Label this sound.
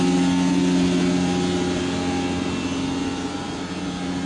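industrial vacuum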